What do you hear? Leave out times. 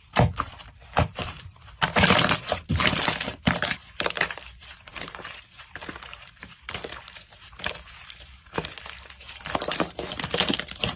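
Hands squeezing and kneading thick slime with red textured pieces mixed in. It gives a run of irregular sticky crackles and pops, louder in clusters.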